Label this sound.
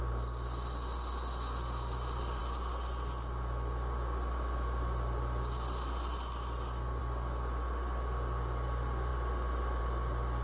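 bench grinder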